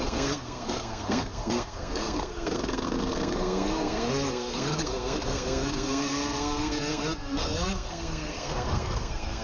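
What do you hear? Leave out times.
A 2003 Yamaha YZ125's single-cylinder two-stroke engine under way on a dirt trail. Its pitch climbs and falls again and again as the rider accelerates and backs off.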